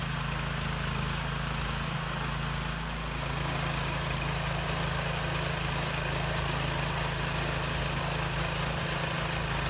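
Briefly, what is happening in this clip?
Small petrol engine of a hydraulic weed-brushing machine running steadily at constant speed, while its spinning wire brush scrubs over paving stones and the kerb edge.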